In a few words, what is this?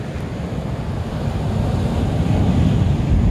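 ocean waves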